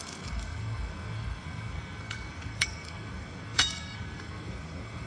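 Clumped bentonite cat litter and granules tipped from a plastic scoop into a stainless steel bowl: two light clicks, then a sharper clink with a brief metallic ring a little under four seconds in, over a low rumble of handling noise.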